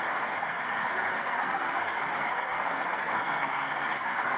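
Steady background din of a busy exhibition hall: crowd hubbub with no single voice standing out.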